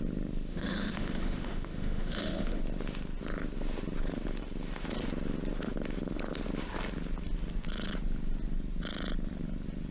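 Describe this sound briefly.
Domestic cat purring steadily.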